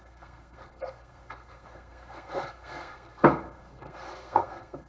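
A cardboard box and its packing being handled and opened: scattered rustling and scraping, with a few sharp knocks, the loudest about three and a half seconds in and two more near the end.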